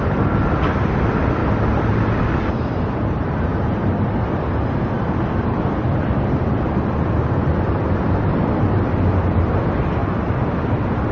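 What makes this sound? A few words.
traffic noise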